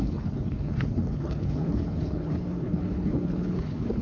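Wind buffeting the microphone over open water, with a low steady hum from the idling engine of a Sea-Doo jet ski through the middle of it.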